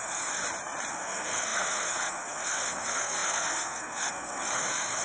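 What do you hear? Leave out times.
Steady rush of water from a waterfall, mostly encased in ice and snow, pouring into an open pool below.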